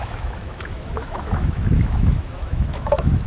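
Double-bladed kayak paddle strokes dipping and splashing in the water, with a few sharp knocks and wind rumbling on the microphone.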